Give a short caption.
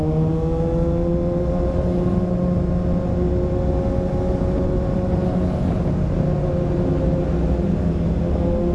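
Kawasaki ZX-6R 636's inline-four engine running under way, its pitch sagging and climbing again with the throttle.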